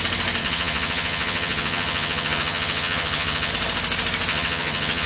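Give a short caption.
Homemade oscillating-cylinder steam engine, built from a syringe on a wooden frame, running fast on steam: a dense, steady hiss of escaping steam over the whirr of the spinning flywheel.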